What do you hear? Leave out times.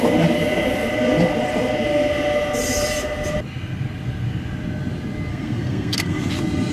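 NSTCM metre-gauge electric train running along the line: steady electric motor whine over the rumble of wheels on rail.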